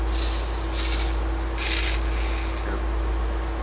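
Small geared servo motor (LEGO Mindstorms NXT type) under proportional position control, whirring in short hissy bursts as it swings to its 90-degree setpoint, the loudest burst about two seconds in. A thin high whine follows as it holds position, over a steady low hum.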